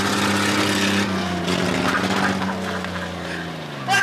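SUV engine running steadily at low speed, a low hum that fades a little and drops slightly in pitch near the end.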